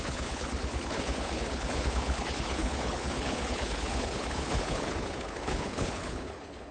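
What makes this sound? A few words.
submachine gun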